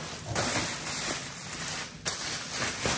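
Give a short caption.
Bubble wrap and plastic packaging crinkling and rustling as items are lifted out of a cardboard box and unwrapped.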